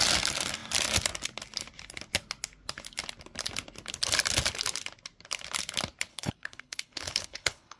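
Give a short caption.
Clear plastic bags holding model-kit runners crinkling as they are handled, with many light clicks of the plastic runners and parts.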